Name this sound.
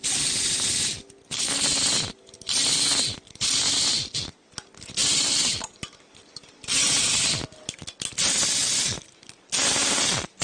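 electric ratchet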